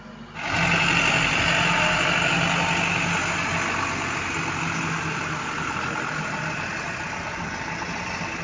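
Isuzu Elf dump truck's diesel engine running as the truck drives past, starting abruptly about half a second in and slowly fading as it pulls away.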